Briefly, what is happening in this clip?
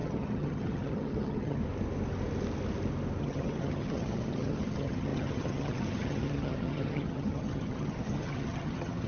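Container ship's engine running steadily as it passes, a low hum with several steady tones that slowly fades as the ship draws away. Wind gusts on the microphone come and go.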